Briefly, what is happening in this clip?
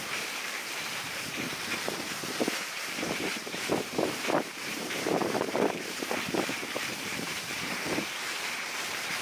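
Skis hissing over groomed snow, with wind rushing across the microphone of a moving skier. Brief louder scrapes come now and then.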